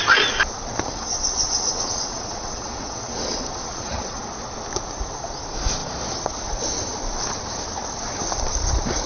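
Steady high-pitched chorus of insects in tropical forest undergrowth, with a few faint ticks.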